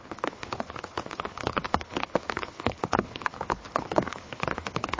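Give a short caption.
Steady rain falling, with many individual drops ticking sharply and irregularly close by.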